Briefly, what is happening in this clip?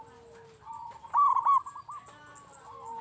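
Zebra dove (perkutut) cooing its repeated call.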